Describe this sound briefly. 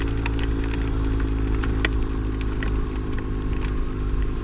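Motorcycle engine running steadily under way.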